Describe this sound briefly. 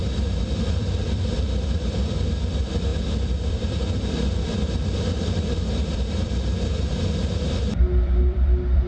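Steady in-cockpit drone of an A-10 Thunderbolt II in flight: its twin General Electric TF34 turbofan engines and the airflow over the canopy, heard from inside the cockpit.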